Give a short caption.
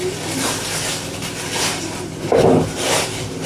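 Kitchen handling noises: light rustling and soft knocks as a fridge is opened and searched.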